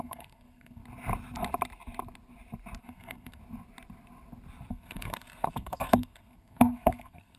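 Handling noise of a GoPro camera on a pole, heard through its waterproof dive housing: irregular knocks, bumps and rubbing as the pole is hauled up out of the water and over a boat's rail. The sharpest knocks come near the end.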